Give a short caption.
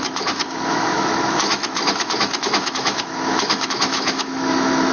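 Electromechanical cipher teleprinter with code wheels running, its mechanism clattering in fast, rapid clicks.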